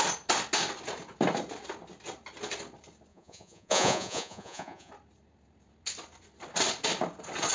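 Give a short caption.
Hammer blows on the sheet-metal casing of a fan coil unit, in runs of quick strikes broken by short pauses, as the unit is knocked apart for scrap.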